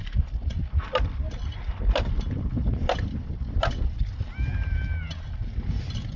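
A small hand tool striking hard, stony ground, five sharp blows about a second apart, then stopping.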